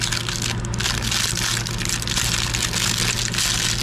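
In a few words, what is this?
plastic bag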